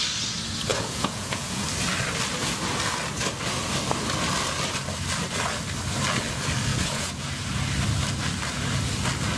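Fire hose stream hitting the burning cab of a garbage truck: a steady loud hiss of water spray and steam over the fire, with a few sharp pops and a low engine rumble underneath.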